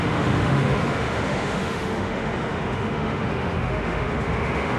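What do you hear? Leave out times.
City street traffic.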